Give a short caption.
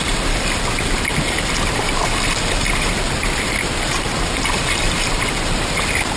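Kayak paddle strokes in calm water.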